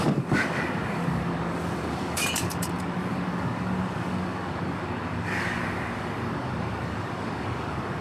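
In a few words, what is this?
ambient noise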